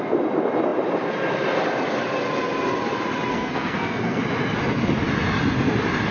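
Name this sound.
freight train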